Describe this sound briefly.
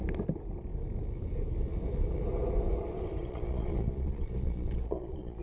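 Cyclocross bike racing over bumpy grass: a steady rumble of knobby tyres and wind on the microphone, with frequent small rattles and clicks from the bike as it bounces over the turf.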